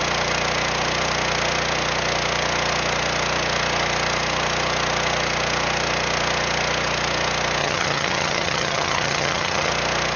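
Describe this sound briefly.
Petrol pressure washer's Loncin G420 single-cylinder engine running steadily under load, with the dense hiss of 200-bar water spinning under an 18-inch Whirlaway rotary surface cleaner as it scrubs the court.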